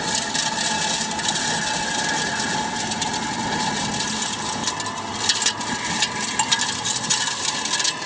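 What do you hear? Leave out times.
Strong tornado wind buffeting a camcorder microphone: a loud, dense rush of noise full of crackles and knocks, with a steady high whine underneath.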